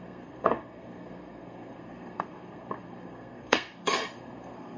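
A spoon knocking and clinking against an egg-cooker cup, a sharp knock about half a second in and two light ticks, then a louder knock and a short clatter about three and a half seconds in as the cup is set down in a glass bowl of water.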